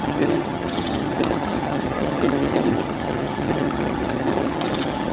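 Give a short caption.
221 series electric rapid train running at speed, heard from on board: a steady rumble of wheels on rail under a faint steady hum, with four brief high hisses.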